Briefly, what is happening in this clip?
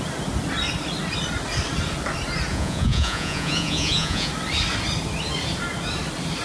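Birds calling in the background in short scattered bursts, with a few soft thuds of a body rolling on a foam floor mat.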